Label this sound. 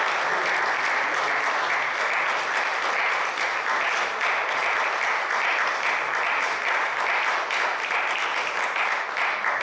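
applause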